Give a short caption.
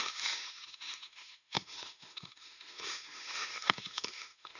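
Dry grass crunching and rustling as a hand rummages through it, in a dense run of irregular crackles.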